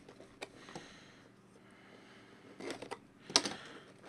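Light taps and handling noises of a cardboard trading-card box being lifted and turned over in the hands, with a sharper knock about three and a half seconds in.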